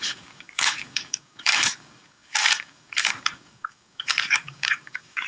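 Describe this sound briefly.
Layers of a plastic Rubik's cube being turned by hand: a quick clicking scrape with each turn, about a dozen turns in an uneven run as a solving move sequence is carried out.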